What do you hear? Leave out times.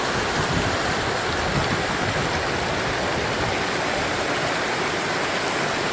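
Steady rush of a shallow river running over stone riffles below a small waterfall.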